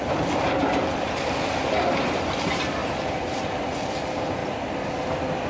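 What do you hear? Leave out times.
Cat 336 Next Generation hydraulic excavator working: its diesel engine and hydraulics run steadily with a constant whine, while its steel tracks squeal and clank as it travels and its demolition grab crunches and scrapes through rubble in several clattering stretches.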